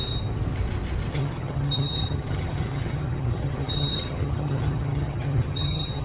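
Otis elevator car travelling upward: a steady low rumble of the ride, with a short high beep about every two seconds, in step with the floor indicator as each floor is passed.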